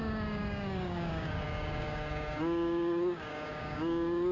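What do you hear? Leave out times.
Losi 5ive-T 1/5-scale RC truck's two-stroke petrol engine, heard from on board, on a speed run with new 58/21 gearing. The engine note falls as the truck slows.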